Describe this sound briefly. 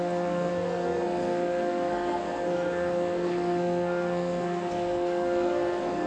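Hydraulic press's power unit running.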